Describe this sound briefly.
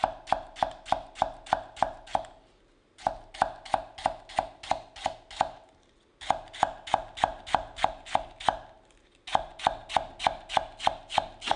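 Kitchen knife slicing myoga thinly on a ginkgo-wood cutting board.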